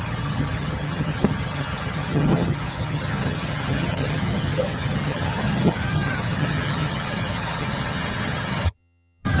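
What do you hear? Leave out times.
Construction site ambience. A heavy machine's engine hums steadily at a low pitch through most of the first two-thirds, with scattered knocks and clanks.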